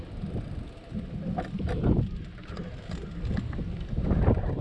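Wind buffeting the microphone of a camera moving along behind a child's bicycle on a concrete sidewalk, a steady low rumble with louder surges about two seconds in and again near the end.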